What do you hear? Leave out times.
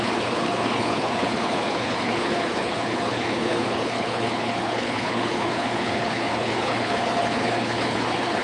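Interior noise of a Hong Kong MTR metro car under way: a steady rushing rumble of the running train with a hum that fades in and out, mixed with the car's air conditioning.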